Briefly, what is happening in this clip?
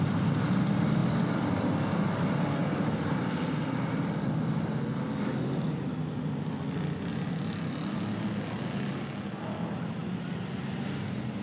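Many racing car engines running hard together as a pack of stock cars and school buses laps the track: a dense, continuous engine din.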